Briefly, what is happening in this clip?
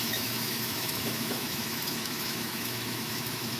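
Teriyaki-sauced chicken and red pepper pieces sizzling steadily on a hot toaster-oven tray as the sauce is spread over them with a knife.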